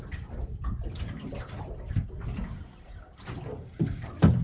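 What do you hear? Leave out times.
Water slapping and sloshing against a small boat's hull, with scattered knocks and clicks of gear on deck.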